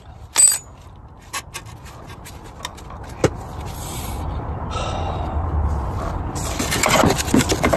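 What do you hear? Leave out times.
Scattered metal clinks, taps and scraping from hands working at a car's front wheel hub and brake disc.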